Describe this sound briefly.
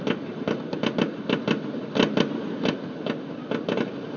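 Distant fireworks finale.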